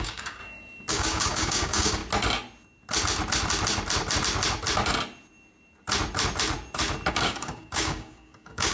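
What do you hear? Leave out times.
Zeta manual typewriter, made by Zbrojovka Brno, being typed on.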